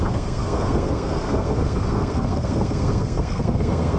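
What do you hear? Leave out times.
Steady wind rushing over the microphone of a fast-moving mountain bike, mixed with the rolling noise of a Trek Farley fat bike's tyres on a dirt trail.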